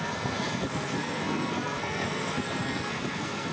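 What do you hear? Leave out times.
Diesel engines of JCB backhoe loaders running steadily.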